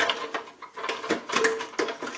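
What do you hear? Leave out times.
Rusted pressed-steel Tonka toy crane handled on a wooden bench: its wheels roll and its loose metal parts clink, rattle and scrape in irregular bursts with short pauses.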